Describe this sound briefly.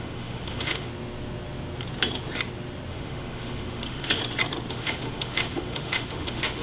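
1952 Singer 301 sewing machine being started slowly by hand and knee control.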